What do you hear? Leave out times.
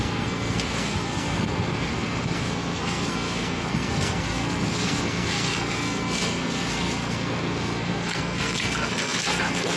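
Water sloshing, splashing and dripping in a plastic kiddie pool as a soapy dog is scrubbed by hand.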